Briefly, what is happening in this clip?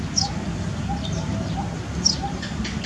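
Small birds chirping outdoors.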